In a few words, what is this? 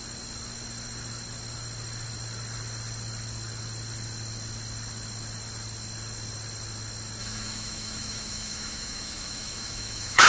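pistol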